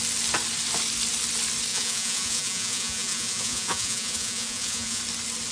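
Diced potatoes and green beans sizzling in oil in a frying pan, with a wooden spatula stirring through them and a few light knocks.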